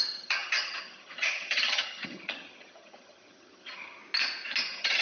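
Ratcheting torque wrench on the Lambretta RT195 cylinder head bolts: scattered single metallic clicks and two quick runs of ratchet clicks, as the bolts are tightened in stages towards 20 newton metres.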